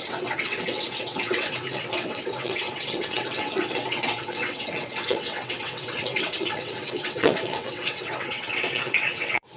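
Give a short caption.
Milk boiling hard in a nonstick pan on a high gas flame, bubbling and crackling steadily as it is boiled down. A flat spatula stirring it adds a few scrapes and ticks against the pan.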